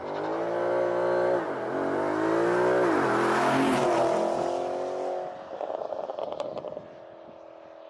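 Porsche Panamera GTS's 4.8-litre V8 accelerating hard past, revs climbing with two quick upshifts before it goes by about three and a half seconds in. After it passes, a burst of crackles from the exhaust, then the engine note fades away.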